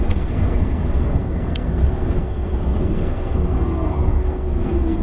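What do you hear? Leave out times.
2024 MAN Lion's City 12C city bus with a Voith D864.6 automatic gearbox.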